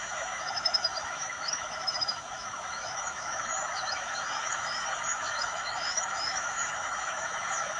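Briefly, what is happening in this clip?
Outdoor nature ambience: many quick, high, rising bird chirps over a dense, steady background chorus. It cuts out for a moment.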